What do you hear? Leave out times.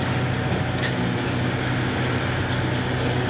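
Hitachi 670 LCH excavator's diesel engine running steadily under load, a constant low hum, with occasional knocks and crunches of demolition debris.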